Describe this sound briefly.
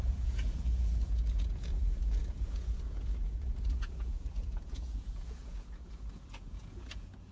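A vehicle driving on a gravel road, heard from inside the cab: a steady low rumble of tyres and engine with a few sharp clicks of loose gravel.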